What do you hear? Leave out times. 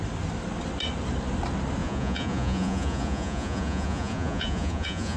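Scattered light clinks and taps of kitchen utensils against dishes, about eight in all.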